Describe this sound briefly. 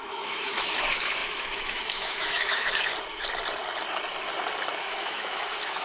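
A stream of water pouring into a stainless steel bowl of dry red beans, filling it to rinse them.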